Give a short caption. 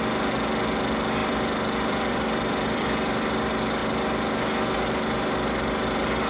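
Film projector running: a steady mechanical hum with a rapid low flutter.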